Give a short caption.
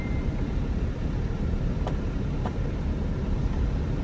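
Steady engine and road noise of a 2,000 kg light delivery truck, heard from inside the cab while it is driven along a road.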